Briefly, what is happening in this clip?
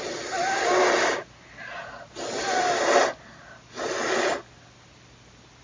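A person blowing hard by mouth onto wet acrylic pour paint on a canvas to push the paint across it: three long puffs of breath, the first the longest and the last the shortest.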